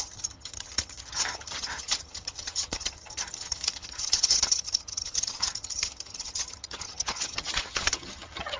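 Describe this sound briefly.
Plastic Lego pieces clicking and rattling as a Lego engine model is pulled apart by hand.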